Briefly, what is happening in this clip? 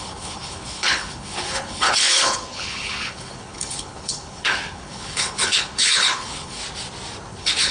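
Paper towel held in metal tongs scrubbed across the hot steel top of a Blackstone griddle in several short wiping strokes, spreading seasoning conditioner over the surface.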